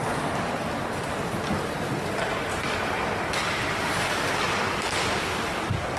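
Ice hockey play on a rink: skate blades scraping and carving across the ice in short hissing strokes, with a sharp knock about two and a half seconds in and a dull thud about five and a half seconds in.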